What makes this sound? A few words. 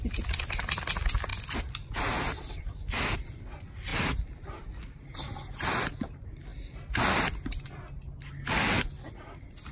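dog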